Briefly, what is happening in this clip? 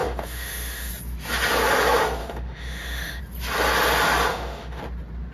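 A red latex balloon being blown up by mouth.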